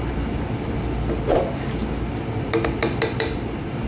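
A metal spoon knocking against a cooking pot while froth is skimmed off boiling dal: one sharp knock, then a quick run of four light, ringing clinks near the end.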